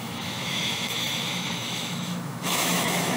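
A person breathing audibly through the nose: a slow inhale of about two seconds, then a louder exhale that fades away.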